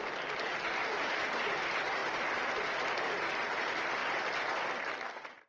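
Audience applauding steadily; the sound cuts off abruptly about five and a half seconds in.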